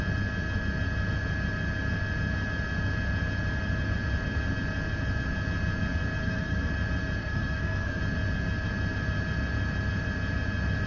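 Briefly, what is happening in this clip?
Steady helicopter drone heard from on board: a low rumble with several constant high whining tones, unchanging.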